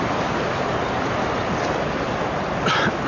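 Steady rushing of whitewater in an artificial canoe slalom channel, with one brief louder sound about two and a half seconds in.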